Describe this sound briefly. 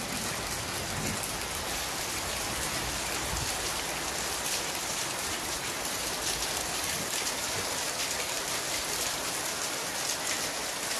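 Heavy rain falling steadily on leaves and a house.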